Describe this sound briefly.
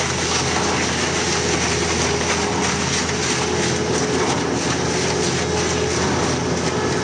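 Portable tire shredder (BCA PD1000TIF) running under load: a steady machine hum with constant crackling and clatter as its cutters chew car tires into rubber chips.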